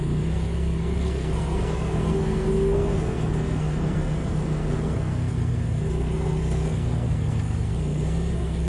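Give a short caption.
Polaris RZR side-by-side's engine, heard from inside the cab, running steadily under way, its pitch rising and dipping a little with the throttle.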